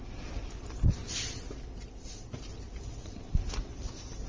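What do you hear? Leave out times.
Magic: The Gathering cards being handled and laid out on a tabletop: soft rustling and sliding of card stock with small clicks, and a few low thumps on the table.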